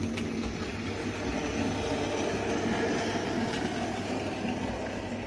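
Model train running on the layout's track: a steady rumble of wheels on rail and a motor hum, with a couple of light clicks.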